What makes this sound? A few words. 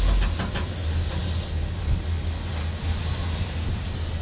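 steam locomotive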